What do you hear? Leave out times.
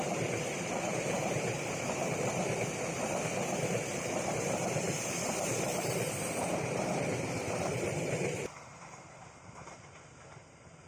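Diesel-hauled passenger train passing close by on curved track, its wheels rumbling and clattering over the rails.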